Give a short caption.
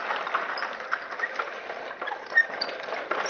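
Hard wheels of a wooden ride-on toy tractor and its two towed wooden trailers rolling over rough concrete: a steady grinding rumble full of small rattles and clicks, with a thin squeal from the wheels.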